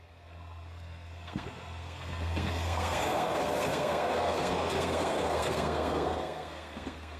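KiHa 47 series diesel railcar passing at speed: its wheel and engine noise builds, is loudest from about three to six seconds in, then fades away. Clicks of wheels crossing rail joints come through it.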